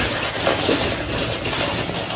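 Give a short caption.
Close-miked mouth sounds of a man biting into and chewing a slice of birria pizza.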